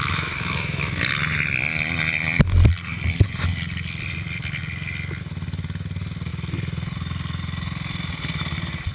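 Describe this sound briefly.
Helmet-camera sound of a motocross bike.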